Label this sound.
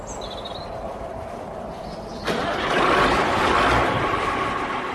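engine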